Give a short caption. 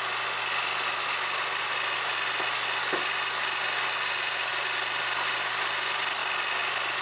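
Steady hum and hiss of old film playback.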